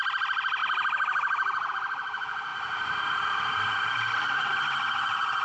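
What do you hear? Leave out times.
Police sirens.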